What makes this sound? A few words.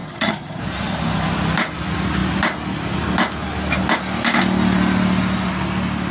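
hammer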